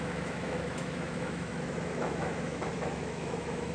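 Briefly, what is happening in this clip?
MTR Kwun Tong Line C-train running at speed, heard from inside the carriage: a steady motor hum over wheel-on-rail rumble.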